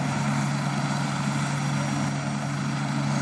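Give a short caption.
Medical helicopter running on the ground before lift-off: its turbine engines and main rotor make a steady, unchanging drone.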